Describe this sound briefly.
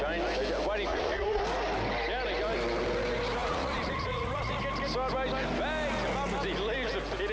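Mostly speech: a man's voice talking throughout, over the steady sound of V8 Supercar race engines, with a constant low hum underneath.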